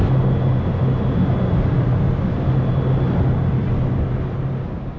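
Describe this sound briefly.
Yamaha 90 hp outboard motor running at speed on a small open boat: a steady drone with a constant low hum, mixed with rushing water and wind on the microphone.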